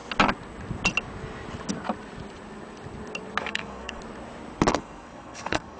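Irregular handling knocks and clicks, about seven in all, as an antique hand-crank sewing machine and a thread spool are handled. The loudest come near the start and about four and a half seconds in.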